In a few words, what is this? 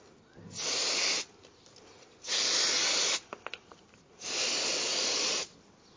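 pump sprayer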